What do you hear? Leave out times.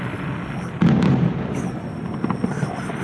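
Aerial firework shells bursting, a steady rumble of crackling reports.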